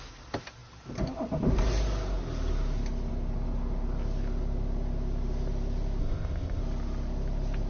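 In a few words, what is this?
car engine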